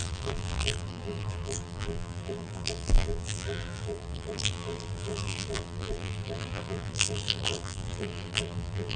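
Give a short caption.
Close-miked eating: chewing and biting with wet mouth clicks and crunches at irregular moments. Underneath runs a steady low hum from an air conditioner.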